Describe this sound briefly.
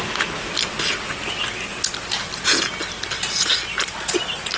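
A person chewing a mouthful of soft steamed egg with minced pork and yam, with scattered small mouth clicks and smacks.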